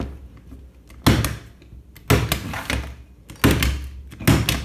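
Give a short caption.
A household stapler opened flat, driving staples one after another through wet watercolour paper into a Gator Foam board.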